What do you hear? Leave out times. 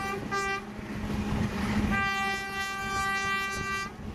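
A diesel train's horn sounds long, steady single-note blasts over the rumble and clatter of the carriages running on the rails.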